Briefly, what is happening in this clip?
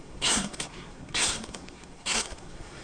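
A ferro rod (firesteel) struck repeatedly with a steel scraper to throw sparks onto tinder.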